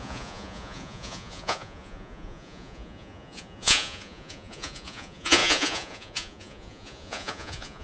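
A city bicycle being parked: a few separate sharp metallic clacks and knocks, the loudest about three and a half seconds in, followed about five and a half seconds in by a short rattling clatter.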